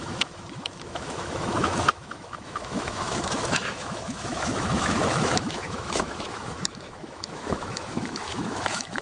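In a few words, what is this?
hot tub jets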